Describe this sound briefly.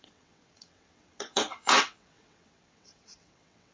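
Scissors cutting a strand of wool yarn.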